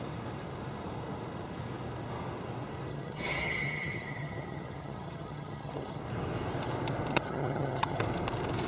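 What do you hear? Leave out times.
Steady low rumble of a freight train standing at a grade crossing.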